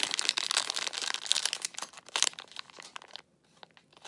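Thin plastic packet crinkling as it is handled in the fingers. It is busiest in the first two seconds or so and dies away around three seconds in, with a brief return near the end.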